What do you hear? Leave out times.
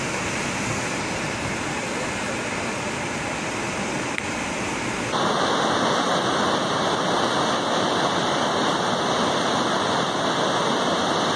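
Muddy floodwater rushing in a swollen river, a steady loud noise of churning water.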